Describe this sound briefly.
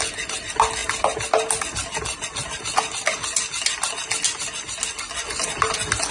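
Wire balloon whisk beating a runny egg mixture in a glass bowl: a steady swishing with scattered clicks of the wires against the glass.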